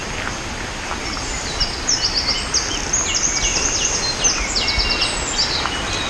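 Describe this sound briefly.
Steady rush of a woodland stream.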